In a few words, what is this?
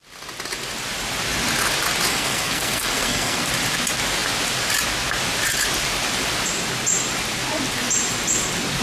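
carving knife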